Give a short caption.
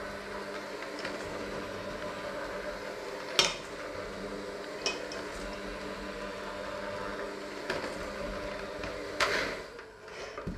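Electric hand mixer running steadily, its beaters working a thick mixture in a stainless steel bowl and now and then knocking sharply against the bowl's side.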